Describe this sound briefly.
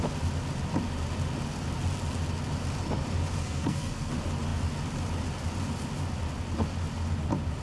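Rain on a car, heard from inside the cabin: a low road and engine rumble that dies down as the car slows to a stop, with sharp, irregular ticks of raindrops striking the roof and windshield.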